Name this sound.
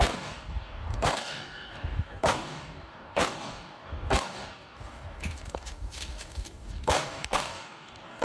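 pistol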